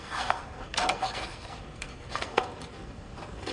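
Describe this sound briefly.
Scissors snipping through a sheet of paper in a string of short, unevenly spaced cuts.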